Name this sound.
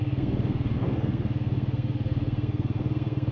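motorcycle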